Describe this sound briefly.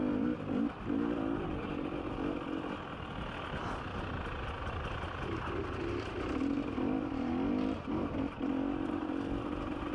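On-board sound of a 300 cc two-stroke enduro motorcycle engine being ridden slowly, the throttle opening and closing again and again so the engine note keeps rising and falling.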